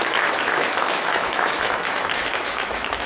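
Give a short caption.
Audience applauding.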